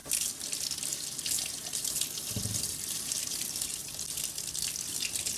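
Kitchen tap turned on about a quarter second in and running steadily, the water splashing over hands washing mushrooms in the sink. A brief low knock comes about two and a half seconds in.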